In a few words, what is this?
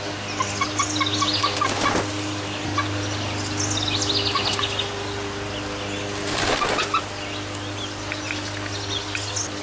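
chicken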